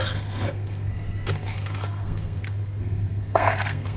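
Metal ladle stirring thick sambar in a pressure-cooker pot: soft scraping and sloshing, with a few light clicks of the ladle against the pot.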